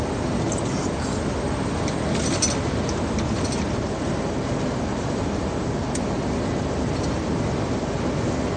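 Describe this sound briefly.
Steady drone of a lorry's engine and tyres on a wet motorway at cruising speed, heard inside the cab.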